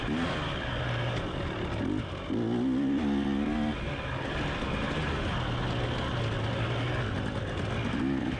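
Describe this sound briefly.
Off-road race bike's engine running hard on a trail, revving up and down with the throttle.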